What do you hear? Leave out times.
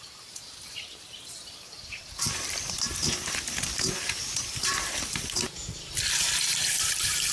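Hands swishing and splashing chunks of eel in a metal bowl of water.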